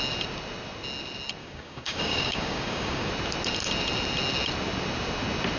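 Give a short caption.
Lego plastic bricks being handled and pressed together.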